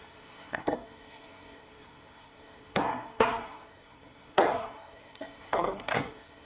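Hammer blows setting metal studs into a leather knife sheath on a hard workbench: two light taps about half a second in, then five heavy knocks in uneven succession over the next few seconds.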